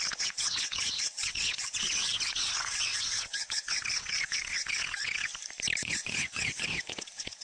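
Swiftlet calling sound: a dense, continuous chatter of rapid clicking chirps and twitters, the kind of call track played in swiftlet houses to draw the birds in to roost and nest.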